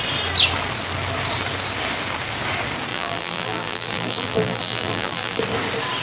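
Metal ladle stirring milk in an aluminium pot, with one sharp knock against the pot near the end. Over it come about a dozen short, high, falling chirps, two or three a second.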